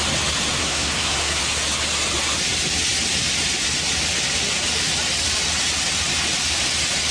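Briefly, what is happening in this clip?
Steady rush of water and wind from a moving riverboat, over a low, even engine drone.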